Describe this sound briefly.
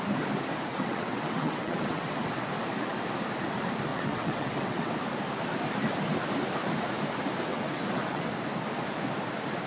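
A small brook in flood, running just short of overflowing its banks: fast, muddy, churning water rushing in a loud, steady noise.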